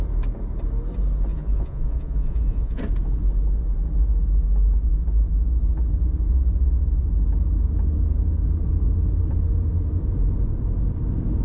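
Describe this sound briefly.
A car driving on city roads: a steady low rumble of engine and tyres.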